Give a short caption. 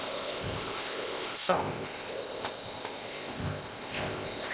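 1981 Illig UA150 vacuum-forming machine running through a forming cycle, a loud steady machine noise.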